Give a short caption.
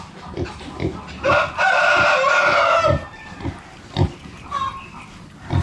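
Pigs grunting in short, low, irregular grunts as two pigs touch noses through the pen bars.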